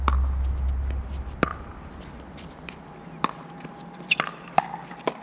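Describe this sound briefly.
Pickleball paddles striking a plastic ball in a doubles rally.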